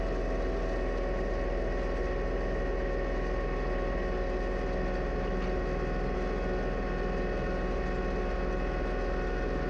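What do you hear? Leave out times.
John Deere 2038R compact tractor's three-cylinder diesel engine running at a steady speed while pulling a chain-harrow drag across pasture.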